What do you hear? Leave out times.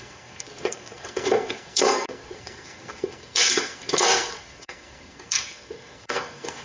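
Socket ratchet clicking in short runs as the bolts on the motor's end bell are tightened.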